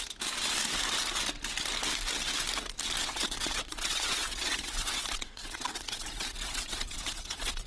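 Sheets of aluminium foil being crumpled and folded by hand around a banana-leaf parcel: continuous crinkling with short breaks, a little softer in the last few seconds.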